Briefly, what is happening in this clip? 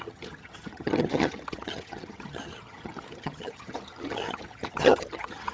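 Uneven water sloshing and lapping from a black retriever swimming with a retrieving dummy in its mouth.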